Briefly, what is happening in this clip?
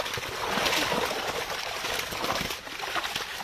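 Water trickling and splashing from a wet cast net as it is handled, with an irregular patter of small slaps and drips.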